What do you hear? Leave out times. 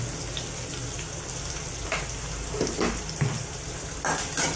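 Chopped small onions and curry leaves sizzling in hot oil in a steel kadai, with a metal ladle scraping and tapping the pan as they are stirred.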